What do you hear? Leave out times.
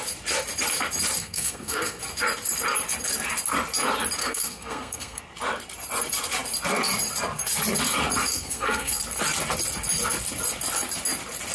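Two dogs playing rough together: dog sounds mixed with scuffling and many irregular short clicks and knocks.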